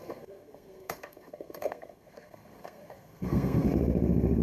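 A motorcycle engine comes in abruptly about three and a half seconds in and runs steadily at idle with an even, pulsing beat. Before that there are only a few light clicks and knocks.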